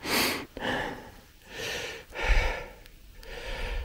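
A hiker breathing hard and close to the microphone, about one breath a second, with the exertion of a steep mountain climb. A low rumble comes in briefly about two and a half seconds in and again near the end.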